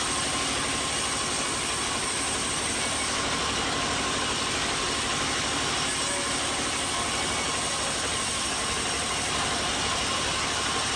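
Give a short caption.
Large vertical bandsaw driven by a small stationary engine, running steadily while teak planks are fed through the blade.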